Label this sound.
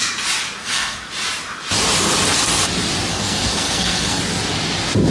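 running water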